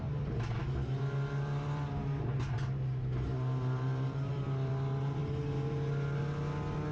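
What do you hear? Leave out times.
Mercedes-AMG CLA45 race car's turbocharged four-cylinder engine heard from onboard at racing speed. The pitch climbs repeatedly as it revs up through the gears and drops back several times on shifts and braking.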